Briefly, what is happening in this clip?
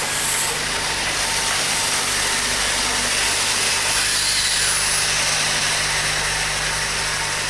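British Rail InterCity 125 high-speed train running through the station at speed: a steady rushing noise of wheels on rail and air from the passing Mark 3 coaches.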